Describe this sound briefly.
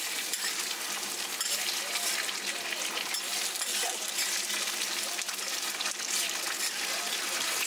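Food sizzling as it fries in a pan, a steady hiss with light metallic clinks of a utensil against the pan.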